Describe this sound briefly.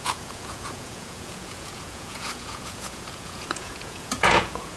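Knife cutting around the stem of a ripe sweet bell pepper to free the seed core: faint scattered crunches as the blade goes through the flesh.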